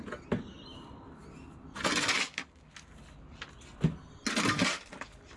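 A shovel scooping garden soil from a metal trailer bed and tipping it into a wheelbarrow: two scraping shovelfuls about two and a half seconds apart, with a few sharp knocks of the blade on metal.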